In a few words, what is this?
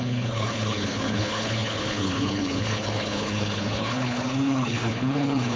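car engine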